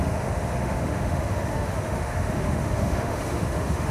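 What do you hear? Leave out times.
Small engine of a motorized chopper bicycle, fitted with a fibre-packed muffler, running steadily while the bike cruises along, mixed with heavy wind rumble on the handlebar-mounted camera's microphone.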